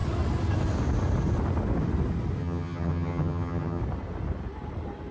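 Ride noise of a three-wheeled motocarro (motorcycle taxi): a steady rush of engine, road and wind noise that slowly fades toward the end.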